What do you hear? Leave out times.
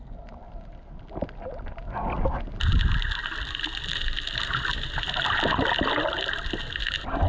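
Underwater sound picked up by a submerged camera: a steady watery hiss and gurgling.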